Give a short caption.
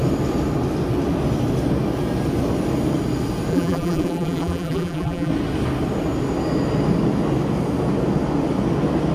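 SNCF Z 20900 double-deck electric train running, heard from aboard: a steady, loud rumble of the wheels on the track.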